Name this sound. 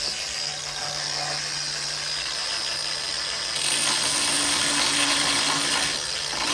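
angle grinder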